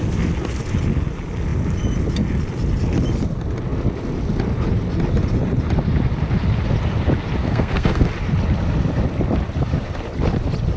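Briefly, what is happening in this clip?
Wind buffeting the microphone of a handlebar-mounted camera on a moving bicycle, with a steady low rumble of tyres rolling over a dirt forest track and small knocks as the bike jolts over bumps.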